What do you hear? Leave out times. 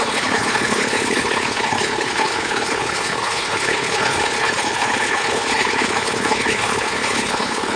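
Small engine of a motorised sugarcane juice crusher running steadily, with a constant hum.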